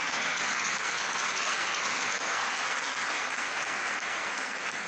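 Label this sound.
applause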